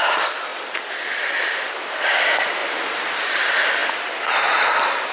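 A walker's breathing close to the microphone, in noisy swells every second or two as he walks a woodland path.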